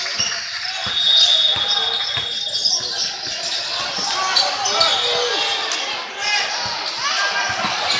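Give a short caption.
Basketball play on a hardwood gym floor: the ball bouncing, sneakers squeaking in short high squeals several times, and voices of players and spectators calling out, all echoing in a large hall.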